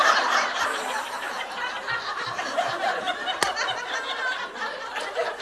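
A roomful of people laughing, loudest at first and slowly dying away, with the speaker laughing along.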